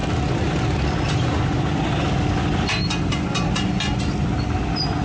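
Steady low rumble of street traffic and engines, with a quick run of sharp clinks a little past halfway.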